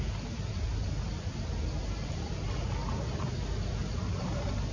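Steady outdoor background noise: an even hiss with a low rumble underneath, and a few faint short sounds about halfway through.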